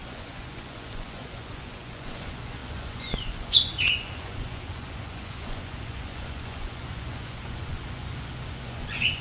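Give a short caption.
Small birds chirping in three bouts of short, quick falling calls, over a steady background hiss with faint small clicks.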